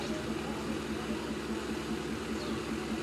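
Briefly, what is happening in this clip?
ZCU-30 diesel-electric locomotive's engine idling while the locomotive stands still: a steady low drone with a constant hum.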